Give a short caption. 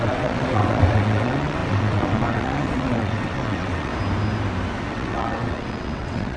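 Carom billiard balls being struck with a cue and clicking against each other, heard as a few sharp, isolated clicks.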